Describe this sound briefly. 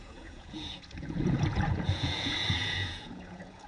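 Scuba diver breathing through a regulator underwater: an inhale through the demand valve.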